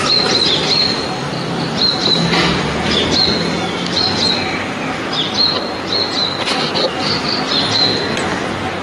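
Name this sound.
bird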